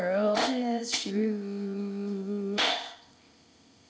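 A woman singing the end of a line and holding the last note for about a second and a half, while clapping the beat with three claps; the last clap cuts the held note off.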